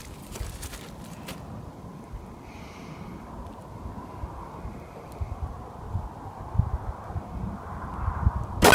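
A single .45 ACP pistol shot from a 1911-style handgun about eight and a half seconds in, after near-quiet aiming, followed at once by a steel target plate ringing with one steady high tone that keeps sounding.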